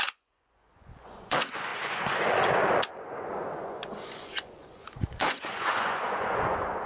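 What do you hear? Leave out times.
Krebs Custom AK103K-S rifle in 7.62x39 firing slow, aimed single shots.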